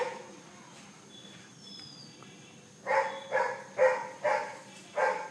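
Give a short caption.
A dog barking in two bouts.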